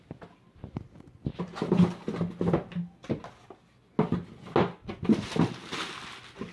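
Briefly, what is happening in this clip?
Hands rummaging through a packaging box: irregular rustling of packing material with scattered knocks and taps.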